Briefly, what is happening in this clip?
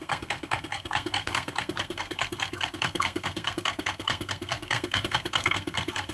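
Homemade tin-can Stirling engine running and driving its small water pump.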